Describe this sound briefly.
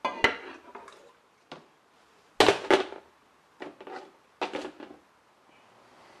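Small metal parts clinking against each other and against a plastic tub, with splashes and drips, as they are dropped into and moved about in a tub of dark soaking liquid.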